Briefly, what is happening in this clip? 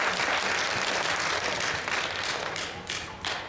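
Audience applause: a few scattered claps and knocks.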